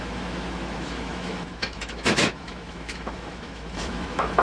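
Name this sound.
handling noise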